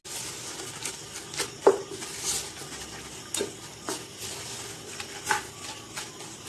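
Wooden spatula stirring raw minced mutton, soaked chana dal and spices in a pressure cooker, with a few soft knocks of the spatula against the pot.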